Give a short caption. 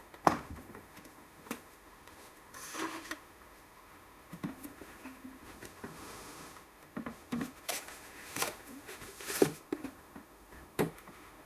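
Plastic clicks and knocks from a tabletop cup-noodle vending machine and paper noodle cups being handled: its clear door opened and closed, cups slid out and set down, with a few brief rubbing sounds.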